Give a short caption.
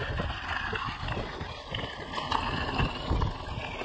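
Mountain bike riding on a dirt trail: wind buffeting the microphone and tyres rolling over the ground, rising and falling.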